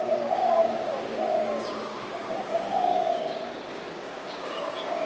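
Spotted dove cooing: a low phrase of several notes, repeated throughout. Faint thin chirps of small birds sound high above it.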